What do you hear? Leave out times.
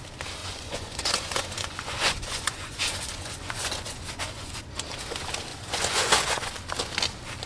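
Crye JPC 2.0 plate carrier's nylon fabric rustling and scraping as a medium civilian SAPI-cut armor plate is forced into its stretch-panel plate pocket.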